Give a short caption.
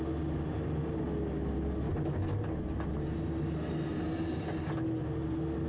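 Caterpillar hydraulic excavator working, heard from the operator's cab: the diesel engine runs steadily at working revs while the hydraulic whine dips and recovers in pitch as the boom and grading bucket move under load.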